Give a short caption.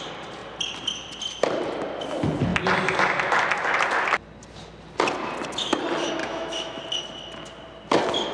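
Tennis ball bouncing on an indoor hard court and struck by racquets, with short high squeaks from shoes on the court. The sound cuts off abruptly several times, with brief quieter stretches in between.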